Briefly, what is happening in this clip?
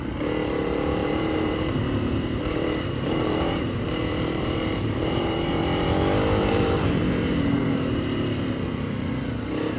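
Motorcycle engine running while riding, its revs rising and falling with throttle and gear changes, over a steady rush of wind and road noise.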